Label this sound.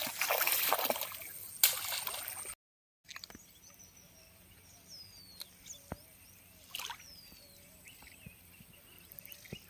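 footsteps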